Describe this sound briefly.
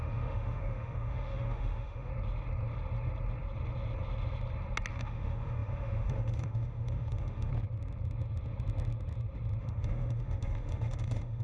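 Wind buffeting the microphone of a camera mounted on a racing road bicycle at speed, a steady low rumble mixed with tyre and road noise.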